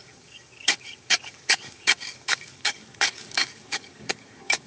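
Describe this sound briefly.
Small metal hand spade chopping into dry, stony soil.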